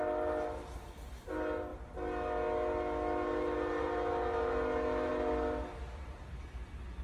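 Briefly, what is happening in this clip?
Freight locomotive's multi-note air horn sounding.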